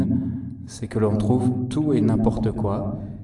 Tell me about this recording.
Into the underground mine, I found a tube going to the surface, passing through 80 meters of hard ground. I made a phone call to the Radio Aporee auditors, with an inane hope to be heard. Of course the tube transforms the voice and above all, the very strong lack of oxygen makes me speak with a curious deformed accent ! Was it really a good idea ? Not sure !